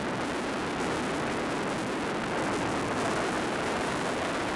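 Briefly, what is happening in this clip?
Steady rushing wind and road noise on an onboard camera riding a Cagiva Elefant motorcycle along a gravel track, with no clear engine note standing out.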